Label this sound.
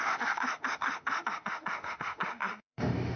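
laughter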